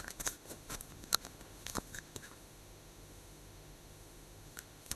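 Perforated metal skimmer clinking and scraping against a metal deep-frying pot as crisp fried papads are scooped out of the oil. Sharp clicks come in a quick cluster over the first couple of seconds, then a few more near the end.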